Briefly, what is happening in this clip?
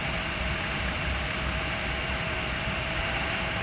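Airflow buffeting the microphone of a camera on a paraglider in flight: a steady low rumbling rush.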